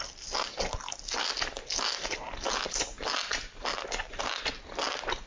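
Close-miked eating of spicy enoki mushroom strands: slurping them in and chewing, a quick irregular run of wet sucking and crunchy chewing noises, several a second.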